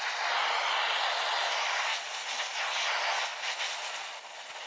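Gas welding torch flame hissing steadily as it welds a seam in aluminium sheet, easing off somewhat about four seconds in.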